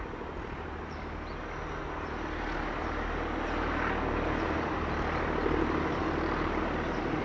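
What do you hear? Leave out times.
Class 14 diesel-hydraulic locomotive D9531's Paxman engine working hard as it climbs, growing steadily louder as it approaches.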